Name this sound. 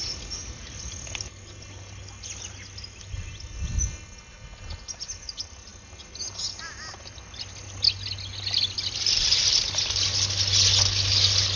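swallow flock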